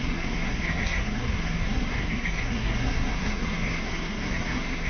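A vehicle engine idling with a steady low hum, with faint repeated high chirps over it.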